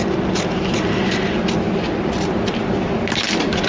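Scissors snipping fabric in a few faint clicks over a low room hum, then a louder burst of handling noise about three seconds in.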